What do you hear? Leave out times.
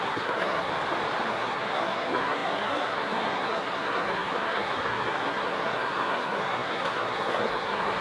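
Steady rush of running river water, even throughout.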